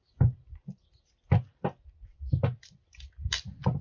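Long wooden paddle stirring a big pot of boiling glutinous rice, knocking against the pot in a series of irregular thuds, about two a second.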